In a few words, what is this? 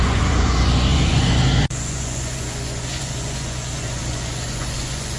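pressure washer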